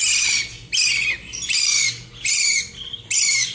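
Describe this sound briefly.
Budgerigar chick's food-begging calls while it is hand-fed from a syringe.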